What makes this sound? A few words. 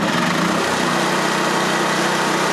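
generator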